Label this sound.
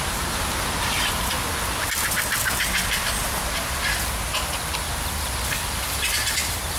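rooster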